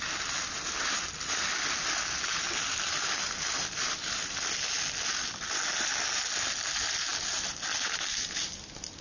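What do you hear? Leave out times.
Thin plastic shopping bag crinkling as hands fold it over and press it flat, in long stretches of crackling with short pauses and a few sharper crackles.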